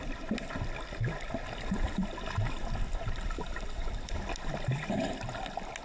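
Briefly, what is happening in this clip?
Underwater sound picked up by a camera in a waterproof housing: muffled water movement and gurgling, with a steady tone underneath and scattered sharp clicks.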